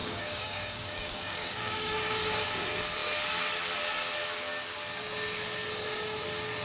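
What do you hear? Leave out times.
Blade 400 3D electric RC helicopter flying, with a steady high-pitched whine from its motor and drivetrain over the rotor noise.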